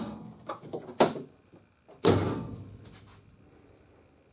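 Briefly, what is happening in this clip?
Several sharp metallic clicks and knocks.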